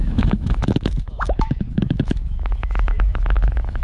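Heavy wind and road rumble on an action camera's microphone as a road bicycle rolls in to a stop. It carries sharp clicks that come in a fast run near the end, and a brief rising squeak about one and a half seconds in.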